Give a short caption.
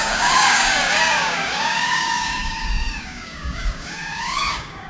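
Brushless motors of a GEPRC FPV quadcopter whining as it flies, the pitch swooping up and down as the throttle is worked.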